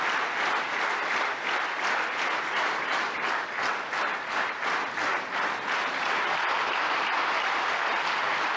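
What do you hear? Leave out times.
Large audience applauding steadily, many people clapping at once.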